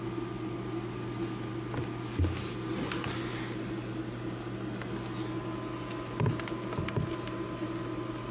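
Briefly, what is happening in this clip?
A steady machine hum with a few light knocks and clicks.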